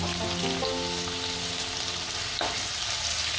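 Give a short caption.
Onions sizzling as they fry in hot ghee in a pan, with a stirring spoon knocking against the pan now and then.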